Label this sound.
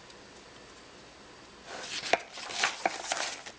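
book page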